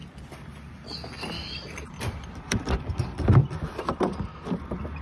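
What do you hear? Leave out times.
Plastic fishing cooler being handled and opened to take a freshly caught catfish.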